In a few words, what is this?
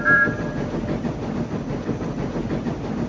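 steam locomotive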